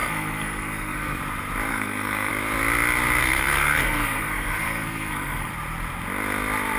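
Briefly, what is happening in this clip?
Dirt bike engine heard from on board while riding a gravel trail.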